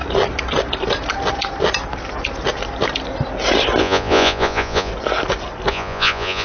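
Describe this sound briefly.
Close-up eating sounds: chewing a mouthful of noodles and chicken with many short wet mouth clicks, and chopsticks scraping and tapping in a stainless steel pan.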